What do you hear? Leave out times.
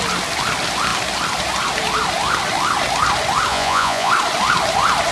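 Heavy rain pouring down on a street.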